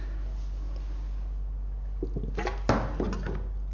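A long rubber hose pipe being handled while a siphon is set up: a few light knocks and taps about halfway through, over a steady low hum.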